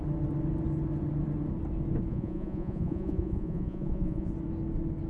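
Cabin noise of an Airbus A320 taxiing after landing: a steady hum from the idling jet engines, with one held tone over a low rumble.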